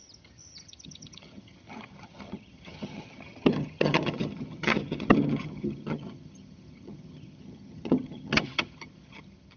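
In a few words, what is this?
canoe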